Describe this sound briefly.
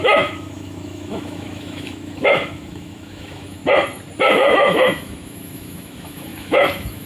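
A dog barking repeatedly.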